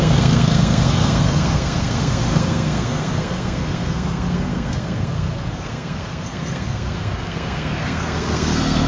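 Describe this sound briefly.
City street traffic, mostly motor scooters and motorbikes running past.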